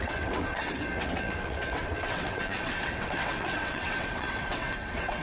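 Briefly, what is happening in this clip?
Freight train of tank cars rolling past: steel wheels clattering over the rail joints.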